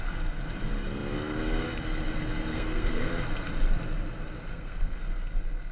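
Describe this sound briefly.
Enduro motorcycle engine being ridden off-road, its pitch rising and falling as the throttle is worked, over a steady low rumble, with a few sharp knocks along the way.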